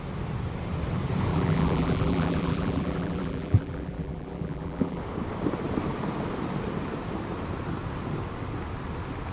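Wind rushing over the microphone, swelling for a couple of seconds and then easing, with a few light knocks in the middle.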